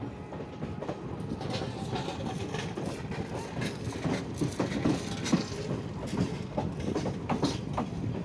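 Moving passenger train heard from an open coach doorway: wheels clicking and clattering over the rails over a steady rolling rumble.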